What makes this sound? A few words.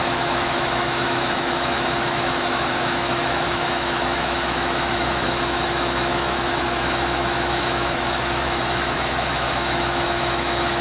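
electric motor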